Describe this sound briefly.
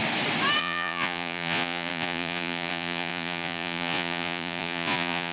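Waterfall pouring steadily into a plunge pool.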